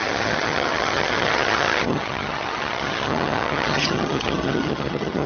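Ocean surf washing in at the water's edge, with wind buffeting the microphone; the noise drops suddenly about two seconds in.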